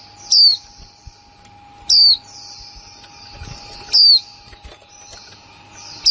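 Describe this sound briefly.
Caged female white-eyes calling.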